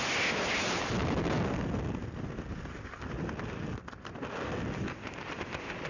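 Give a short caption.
Rushing wind on the camera microphone of a skydiver in freefall through cloud, loud and hissing.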